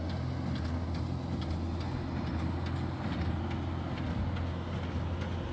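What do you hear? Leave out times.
LS XR4040 diesel tractor running steadily under load while pulling a New Holland Hayliner 67 square baler, with the baler's regular mechanical clatter repeating over the engine's hum.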